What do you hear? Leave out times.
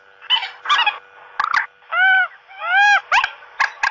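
Recorded bird calls played through a battery-powered lure speaker: short arched call notes repeating over a steady electrical hum.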